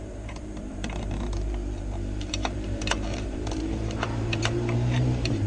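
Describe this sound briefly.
Light metallic clicks from a 1962 VW Beetle's emergency brake lever as its ratchet pawl is worked back onto the toothed sector and the lever is dropped back into place.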